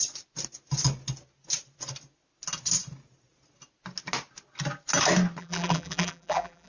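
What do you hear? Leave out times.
Pet parrots playing with plastic toys: irregular sharp clicks, taps and clatter of beaks, claws and toys on hard surfaces, including a steel pot and a stainless steel sink.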